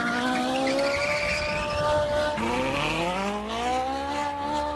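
Ferrari 458 Spider's V8 accelerating hard, its pitch climbing through the revs. It upshifts twice, the pitch dropping sharply about two and a half seconds in and again near the end before climbing again.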